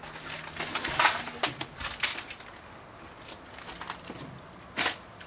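Footsteps and scuffing as someone climbs down a streetcar's entry steps, a run of short irregular crunches and knocks about a half to two and a half seconds in and one more loud scrape near the end.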